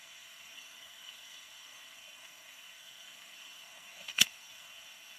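Steady hiss of rain, broken by one sharp knock about four seconds in.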